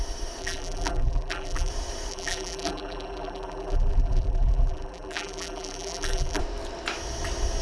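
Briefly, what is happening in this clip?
Jewelry laser welder (100-joule iWeld) firing single pulses to blend a new prong into a gold ring, each shot a sharp snap, about a dozen at irregular intervals over a steady hum.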